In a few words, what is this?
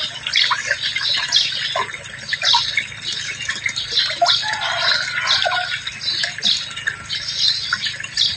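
fish splashing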